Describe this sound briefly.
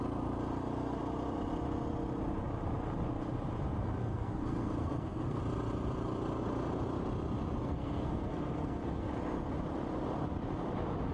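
Yamaha TT-R230 dirt bike's single-cylinder four-stroke engine running close up from the rider's position as the bike is ridden along a paved road.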